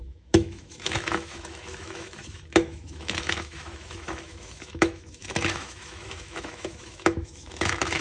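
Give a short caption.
Reformed gym chalk being crushed and crumbled by hand: the pressed chalk block breaks with repeated crunching and crackling.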